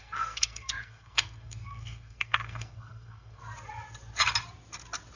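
Steel sockets and tools clinking and rattling in gloved hands as a 15 mm socket is picked out and fitted onto an extension, a run of sharp metallic clicks with the loudest clacks in the second half.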